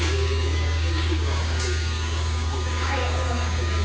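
Electric hair trimmer running with a steady low buzz while trimming the hair at the back of the neck.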